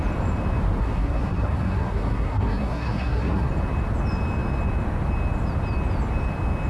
Sint Barbara, Binckhorst, The Netherlands - weiland bij begraafplaats
meadow by graveyard. Birds. Distant trucks, machines, trains... Soundfield Mic (ORTF decode from Bformat) Binckhorst Mapping Project